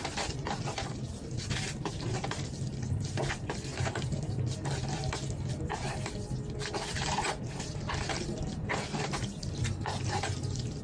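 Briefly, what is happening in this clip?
Chopsticks stirring and tossing saucy instant noodles in a small saucepan: irregular clicks and scrapes against the pot, over a low steady hum.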